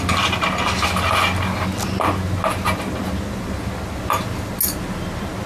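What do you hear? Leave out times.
A few light, scattered clinks and taps of a metal knife against a ceramic plate as steamed idlis are set down on it, over a faint low hum.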